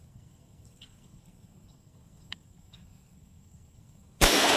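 A single .22 Magnum rifle shot from a youth single-shot Crickett rifle, sudden and loud about four and a half seconds in, with a long echoing tail. Before it, quiet outdoor ambience with a few faint clicks.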